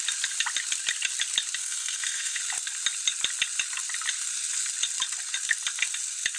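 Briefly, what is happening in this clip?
Wooden chopsticks beating a raw egg in a small porcelain bowl: rapid, irregular clicks against the side of the bowl. Under them, the steady sizzle of a fish sausage frying in a little oil.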